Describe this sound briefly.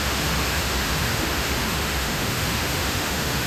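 Very heavy rain pouring steadily onto trees and paving: a dense, even hiss that does not let up, with a few single drops ticking close by.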